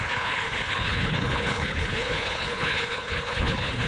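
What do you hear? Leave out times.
Small quarter-scale steam locomotive running on a miniature railway, a steady sound whose pitch drifts slowly down and back up.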